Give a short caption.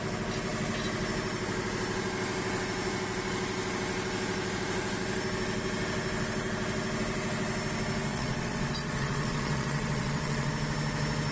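Steady, loud drone of running ship's engine-room machinery, heard inside the opened crankcase of the main engine, which is itself stopped for inspection.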